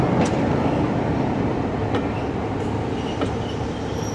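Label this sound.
diesel train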